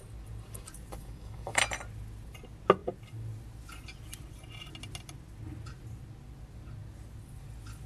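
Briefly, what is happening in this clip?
Handwork with thin metal wire and small brass weights on a soldering board: scrapes, light metallic clicks and a few sharp taps as the wires are pinned and the weights set down.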